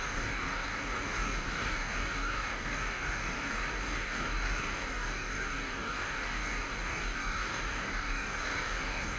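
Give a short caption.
Motorcycle cruising at a steady speed, heard as steady wind rush over the helmet camera's microphone with engine and road noise underneath.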